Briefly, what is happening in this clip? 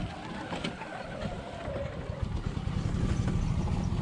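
Golf cart driving over a bumpy, overgrown trail: a steady low running of the cart with knocks and jolts from the rough ground.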